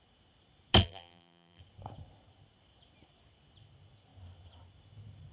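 A single sharp air-rifle shot about half a second in, the shot that hits the squirrel, followed by a fainter knock about a second later. A steady high insect drone runs underneath, with a string of short high chirps in the second half.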